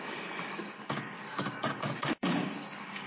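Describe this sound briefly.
Computer keyboard keys being typed.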